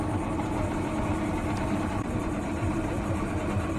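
Motorboat engine idling, a steady drone with a low rumble while the boat is manoeuvred at low speed.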